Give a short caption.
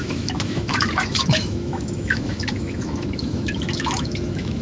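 Water dripping and splashing as a wet fishing net is hauled aboard a small river boat, with scattered short knocks and splashes over a steady low hum.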